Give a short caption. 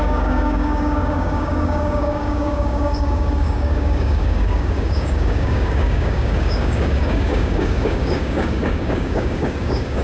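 Diesel freight trains passing close by: a Union Pacific locomotive and a Canadian Pacific unit rumble past, their wheels clicking over the rail joints.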